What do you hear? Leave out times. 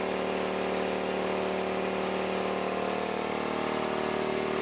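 Harbor Freight Central Pneumatic 2 HP 29-gallon oiled cast-iron air compressor (model 68127) running steadily, its electric motor driving the pump to fill the tank.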